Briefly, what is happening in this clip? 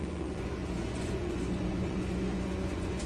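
Optare Versa single-deck diesel bus heard from inside the saloon while under way.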